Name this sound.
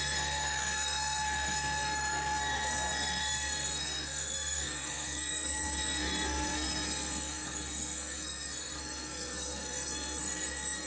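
hydraulic pump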